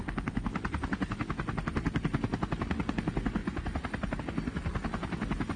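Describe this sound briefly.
Helicopter rotor and engine noise heard from aboard the helicopter: a steady, rapid blade chop that holds even throughout.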